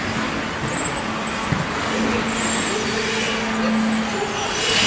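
Large exhibition hall background noise: a steady hum under an even din, with a faint high whine that drifts up and down in pitch.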